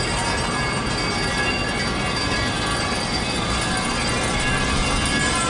Bout du quai rive neuve, Marseille, France - laisser trainer partie1
pour cinq tuyaux de cuivre trouvés dans les rues
pour cinq marcheurs / traineurs jusqu’au tournis
cinq cercles tracés à la craie, sur ce damier en friche
pour un enregistreur numérique au centre des cercles
pour la semaine FESTIVAL à Marseille
avec par ordre de tuyau; r.g, v.h, v.c, a-l.s, e.v
May 2013